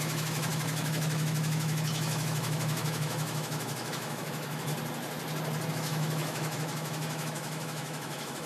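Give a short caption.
Industrial green onion cutting machine running, with a steady hum.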